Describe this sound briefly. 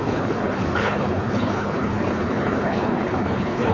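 Light helicopter flying low overhead, mixed with steady city street traffic noise.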